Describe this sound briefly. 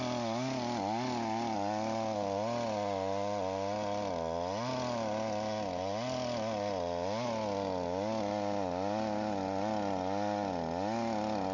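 Petrol chainsaw running at high revs through a long cut, its engine pitch wavering up and down under load.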